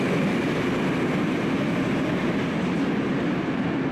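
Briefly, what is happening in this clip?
An 81-765.4 'Moskva-2019' metro train at the platform.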